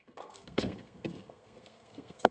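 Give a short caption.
Airsoft rifle firing on full auto: a few sharp single knocks.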